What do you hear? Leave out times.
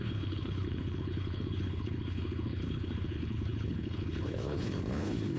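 Pit bike engine heard close up from onboard.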